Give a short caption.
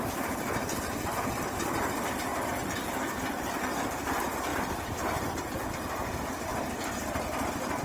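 Tractor engine running steadily, driving a bale loader's chain conveyor as it carries straw bales up the elevator, with a continuous mechanical clatter over the engine sound.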